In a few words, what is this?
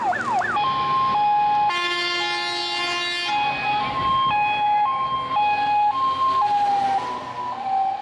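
siren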